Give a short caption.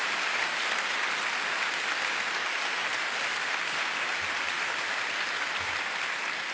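A large auditorium audience applauding steadily.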